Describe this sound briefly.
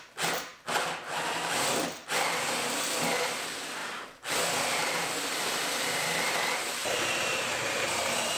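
Cordless drill boring into a black walnut slab. The trigger is blipped in about six short bursts to start the hole.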